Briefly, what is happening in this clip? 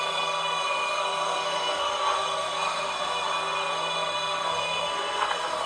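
Mini USB handheld vacuum cleaner's small electric motor running steadily with a whine of several pitches.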